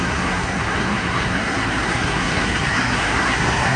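Small gasoline engine of a 12-inch-gauge ride-on miniature locomotive running steadily as it pulls a loaded train, growing a little louder near the end as it comes closer.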